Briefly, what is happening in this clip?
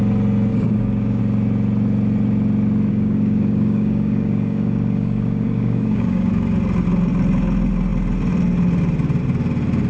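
Turbocharged Harley-Davidson VRSCSE2 Screamin' Eagle V-Rod's 1250 cc liquid-cooled V-twin running on a chassis dyno, driving the roller through the rear wheel.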